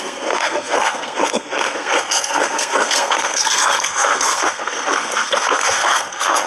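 A person chewing mouthfuls of frozen shaved ice coated in milk powder, with rapid, irregular crisp crunches several times a second.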